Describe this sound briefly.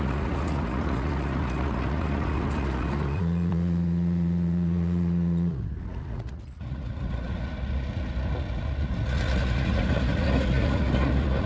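Heavy equipment diesel engines running.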